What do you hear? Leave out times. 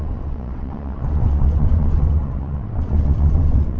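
A car driving through city traffic.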